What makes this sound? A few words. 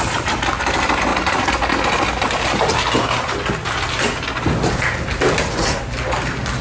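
car wash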